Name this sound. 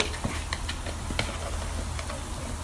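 background noise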